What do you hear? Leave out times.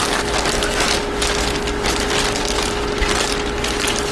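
Plastic packaging crinkling and rustling as it is handled, with a couple of sharper clicks.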